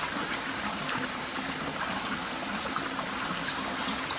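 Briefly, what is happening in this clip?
A shallow rocky forest stream running and trickling, with a steady high-pitched whine over it.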